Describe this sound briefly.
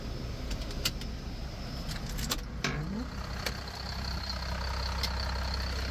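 John Deere 4255 tractor's six-cylinder diesel engine idling steadily.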